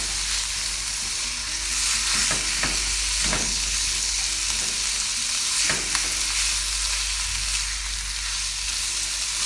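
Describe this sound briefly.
Chicken and carrots sizzling in oil with a fried spice paste in a granite-coated wok, stirred with a spatula.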